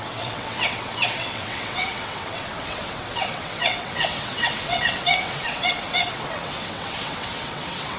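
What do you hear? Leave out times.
Dholes (Asiatic wild dogs) whining: short, high squeaky whimpers repeated irregularly, one after another.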